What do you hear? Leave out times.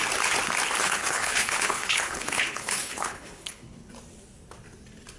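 Audience applauding.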